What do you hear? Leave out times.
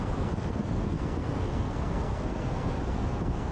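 Wind buffeting a roof-mounted action camera on a moving minivan, over road noise.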